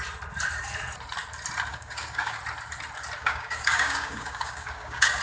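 Scattered light metallic clicks and ticks of fence wires being handled and tied on a wire-mesh fence panel, with one sharper click about four and a half seconds in.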